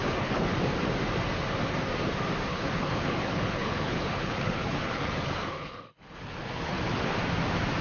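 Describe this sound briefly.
Steady rushing noise of wind and churning wake water heard aboard a moving boat.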